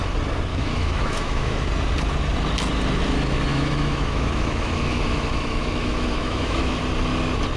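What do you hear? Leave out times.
Husqvarna Norden 901's parallel-twin engine running under way, its note shifting up and down with the throttle, over a steady rush of wind and riding noise. A few sharp ticks come through along the way.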